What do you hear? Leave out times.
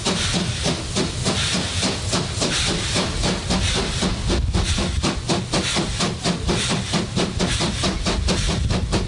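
Steam tank locomotive OKMJ 14 pulling away.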